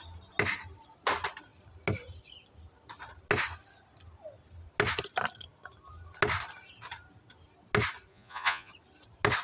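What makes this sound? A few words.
hammer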